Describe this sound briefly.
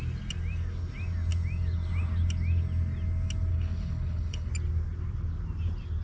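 A steady low rumble of wind buffeting the microphone, with small birds chirping throughout.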